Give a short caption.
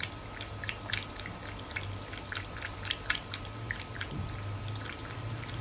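Black-and-white cat lapping water from a washbasin.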